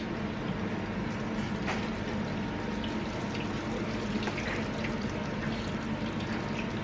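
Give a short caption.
Hot oil in a deep fat fryer bubbling and sizzling steadily around freshly dropped cheese-filled oatcake rolls, with small crackles over a steady low hum.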